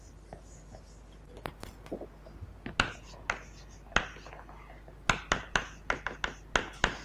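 Chalk writing on a blackboard: sharp taps and scratches of the chalk stick. They begin about two and a half seconds in and come in quick succession over the last couple of seconds.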